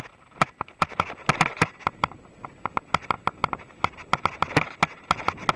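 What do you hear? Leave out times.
Full-suspension mountain bike riding over a bumpy grass and dirt trail.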